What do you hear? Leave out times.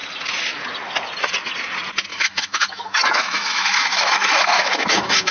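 Hand work on building materials: soft scraping and rustling with a few scattered sharp clicks.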